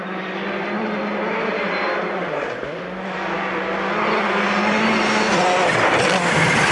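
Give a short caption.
Citroën C3 R5 rally car's turbocharged 1.6-litre four-cylinder engine revving hard, its pitch climbing and dropping at each gear change.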